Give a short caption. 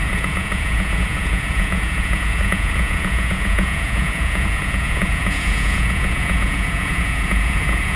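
Fire truck cab noise, the engine and road rumble steady while driving.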